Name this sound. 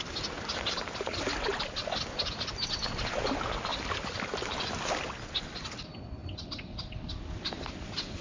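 cattails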